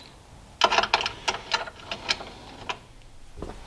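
Steel wrenches clicking against the cab door striker's bolt, nut and washers as it is being tightened: a run of sharp, irregular metallic clicks starting about a second in, thinning out after about three seconds.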